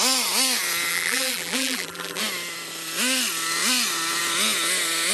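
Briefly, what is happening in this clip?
RC monster truck's motor revving in quick throttle pulses.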